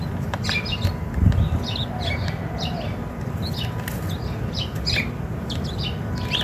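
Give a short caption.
Sparrows chirping: many short, high chirps come and go over a steady low rumble.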